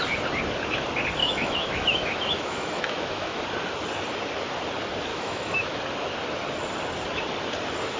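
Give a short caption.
Steady wind noise on the microphone.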